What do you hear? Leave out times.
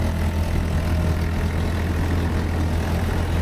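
Dune buggy engine running steadily.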